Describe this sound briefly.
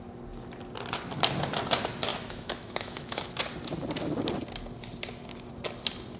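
Irregular crackling and ticking as the paper backing is peeled off an adhesive tree band and the sticky strip is pressed by hand around a post.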